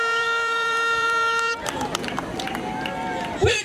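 A horn sounds one long, steady note and cuts off suddenly under two seconds in, giving way to crowd voices.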